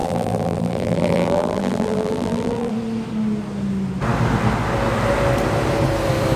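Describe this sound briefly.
Motorcycle engines as bikes ride past one after another, revving and shifting.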